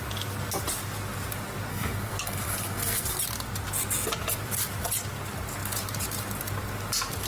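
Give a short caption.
Screwdriver working the electrical terminals on a water heater's heating-element flange: scattered small metallic clicks and scrapes over a steady low hum.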